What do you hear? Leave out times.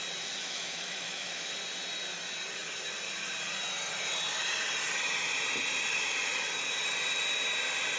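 Corded stick vacuum cleaner running.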